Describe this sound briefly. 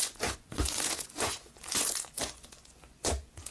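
Hands squishing and stretching slime, making dense runs of clicks and pops in two busy stretches.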